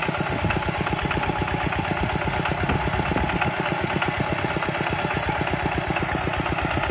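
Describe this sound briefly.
Two-wheel walking tractor's single-cylinder diesel engine chugging steadily under load as it pulls a plow through rice-field soil.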